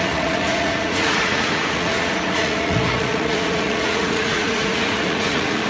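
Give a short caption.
Semi-automatic horizontal hydraulic paper baler and its inclined infeed conveyor running: a steady machine drone with several held tones over a hiss of noise.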